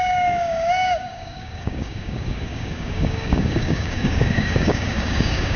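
Steam whistle of the narrow-gauge steam locomotive Mh.1 blowing one steady note, which dips in pitch and cuts off about half a second in. After it, the rattle and irregular knocking of the train's wheels and carriages running along the track.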